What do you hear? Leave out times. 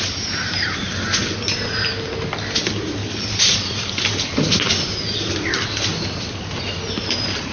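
Goats browsing on a heap of cut branches: scattered sharp snaps and cracks of twigs.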